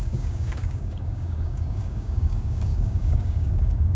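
Steady low road rumble inside a moving car's cabin, the engine and tyre noise of driving.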